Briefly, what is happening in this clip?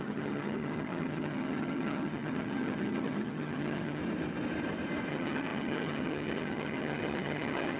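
SBB Re 460 electric locomotive and its train of passenger coaches rolling past on the rails: a steady rumble of wheels on track with some clickety-clack.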